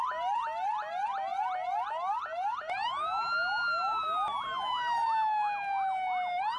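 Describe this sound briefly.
Emergency vehicle sirens sounding together.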